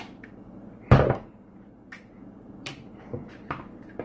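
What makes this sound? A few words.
cordless drill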